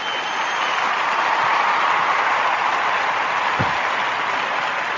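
Audience applause, swelling over the first second and then holding steady.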